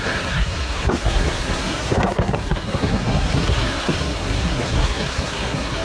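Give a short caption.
Hurricane eyewall wind blowing hard across the microphone.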